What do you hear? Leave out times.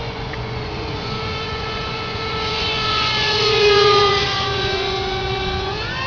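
Radio-controlled model jet flying overhead, its engine a high whine that keeps changing pitch.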